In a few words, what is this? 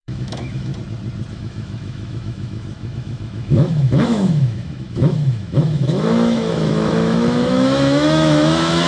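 tractor engine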